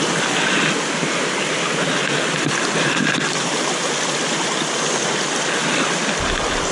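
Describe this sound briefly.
Steady rushing of a shallow river current flowing over stones.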